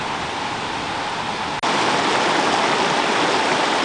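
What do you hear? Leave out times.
Rushing water of a shallow rocky stream tumbling over stones, a steady rush that drops and comes back up in level suddenly a few times.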